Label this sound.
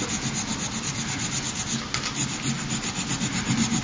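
pencil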